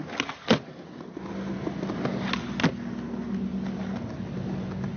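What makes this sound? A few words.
skateboard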